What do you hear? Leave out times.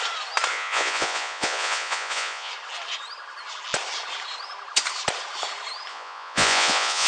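Commercial aerial fireworks going off: a steady run of sharp bangs and crackling, with a few short rising whistles.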